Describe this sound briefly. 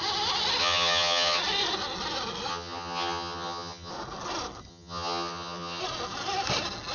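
Electric motor and gears of a scale RC crawler whining as it crawls over rock, the pitch rising and falling with the throttle and cutting out briefly several times when it stops.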